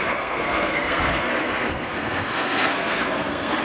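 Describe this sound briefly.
Three Panavia Tornado jets, each with two RB199 turbofans, flying past in formation: loud, steady jet noise.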